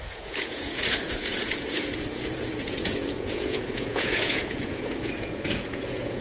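Hand-held red abrasive pad rubbed over a car's painted steel door panel: irregular scratchy rubbing strokes, sanding the paint as prep for refinishing.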